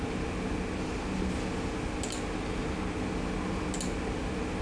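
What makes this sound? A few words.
computer mouse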